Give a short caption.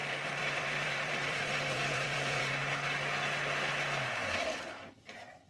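Homemade powered sharpening machine: a few knocks and clicks as a 220-grit abrasive disc is fitted.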